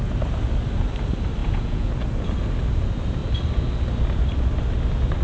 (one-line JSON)
{"title": "Montreal: 4500 Ch. Queen Mary - 4500 Ch. Queen Mary", "date": "2009-03-16 02:45:00", "description": "equipment used: Olympus LS-10 w/ Soundman OKM II Binaural Mic\nLate night recording on Queen Mary across from the Hôpital des Anciens Combattant...lots of wind and small sounds contrasted by the seldom sounds of motor vehicles.", "latitude": "45.49", "longitude": "-73.62", "altitude": "100", "timezone": "America/Montreal"}